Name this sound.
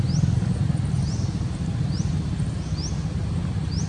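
vehicle engine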